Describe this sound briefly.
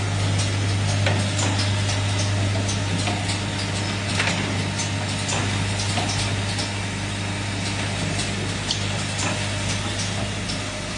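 Automated switch-part assembly machine running: a steady low hum under a continuous hiss, with irregular sharp clicks and clacks from its mechanisms.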